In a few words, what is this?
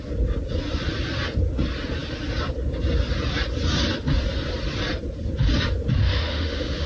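paintbrush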